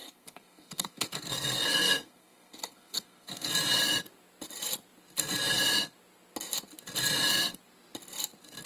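Steel knife blade dragged in strokes across a DMT DuoSharp diamond sharpening plate: five scraping strokes about two seconds apart, with small clicks between. The blade is being ground at the back of its edge to repair the edge profile.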